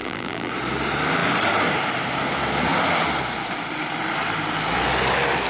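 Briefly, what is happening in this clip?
Land Rover's engine working over a rutted dirt track, the revs rising and falling.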